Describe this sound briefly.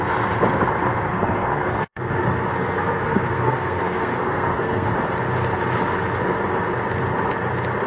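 A sailboat's auxiliary engine running steadily at low speed while motoring through shallow water.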